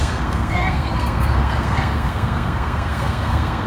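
Steady low outdoor background rumble, with a few faint short chirp-like sounds about one to two seconds in.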